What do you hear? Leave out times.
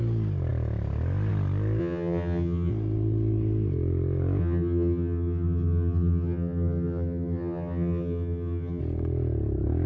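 Off-road bike engine being ridden, revving up and easing off over and over.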